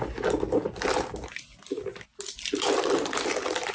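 Soft rustling and crinkling as small items are handled and packed into a leather shoulder bag, with a brief pause about one and a half seconds in before the handling resumes.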